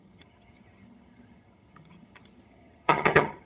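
Light metallic clicks of an adjustable wrench working the brass hex of a combi-boiler three-way valve, loosening the repair-kit cartridge, then a short, louder clatter of metal near the end.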